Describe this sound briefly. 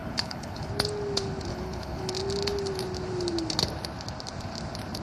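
Wood fire crackling.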